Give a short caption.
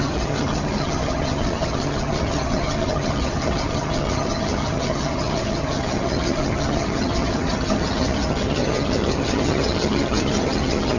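Lely Welger RP 180V Master round baler running empty off the tractor's PTO: rollers, chains and pickup tines turning with a steady mechanical racket and fast, even ticking, over the tractor engine, with a steady whine.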